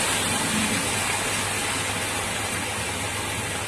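Jackfruit curry in a kadhai sizzling and hissing just after water has been poured into the hot masala, a steady hiss that slowly dies down.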